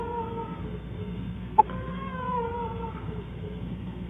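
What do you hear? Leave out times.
Animal calls.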